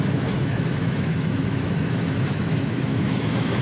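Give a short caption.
BR 232 'Ludmiła' diesel locomotive approaching.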